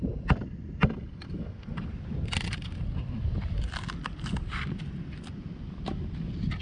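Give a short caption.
Dry driftwood branch being struck to break it up for firewood.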